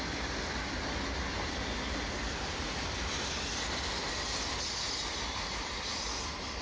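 A CN freight train's enclosed autorack cars rolling past at speed: a steady rumble of steel wheels on rail.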